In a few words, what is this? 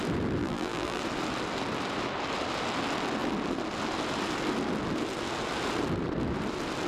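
wind noise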